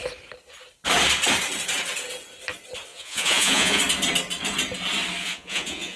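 Irregular rustling, scraping and knocking of someone moving about with a hand-held camera, with one sharp click about two and a half seconds in.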